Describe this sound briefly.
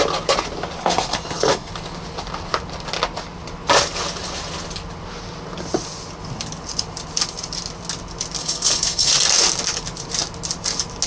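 Plastic shrink-wrap and foil trading-card pack wrappers crinkling and tearing as packs are opened and cards handled, in intermittent crackles and rustles.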